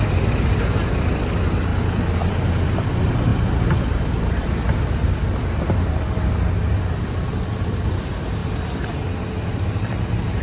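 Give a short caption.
A large motor vehicle passing on the street.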